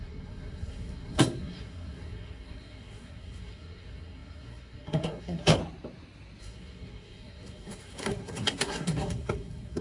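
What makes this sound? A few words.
wire brush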